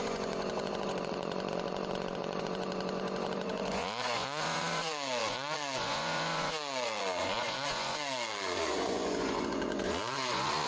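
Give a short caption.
Small two-stroke engine of a Dolmar 101 Hobby top-handle chainsaw (a rebadged Poulan Micro XXV) running with no cutting.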